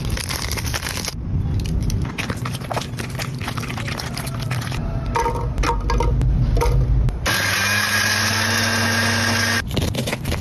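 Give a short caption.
Kitchen sounds: a knife slicing onion on a wooden chopping board, many quick irregular taps.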